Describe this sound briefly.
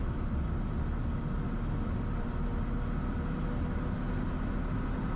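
Engine and tyre noise inside a moving vehicle's cab: a steady low drone.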